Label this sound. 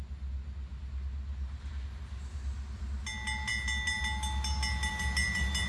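train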